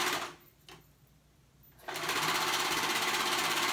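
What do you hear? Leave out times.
Serger (overlock machine) running at speed, stitching a stretch-knit cuff onto a sleeve.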